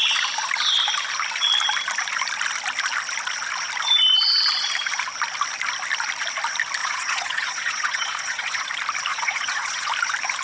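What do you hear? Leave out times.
Shallow river water flowing and trickling in a steady hiss, with short high bird chirps now and then, a few of them louder.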